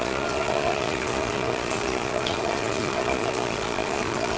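Aquarium equipment running: an even pump hum with steady bubbling water from the tank's aeration.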